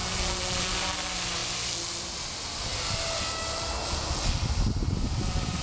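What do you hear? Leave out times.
Electric RC helicopter (Walkera 4F200 fitted with a Turbo Ace 352 motor on an 18-tooth pinion) in flight: a steady motor and rotor whine whose pitch drifts up and down as it manoeuvres.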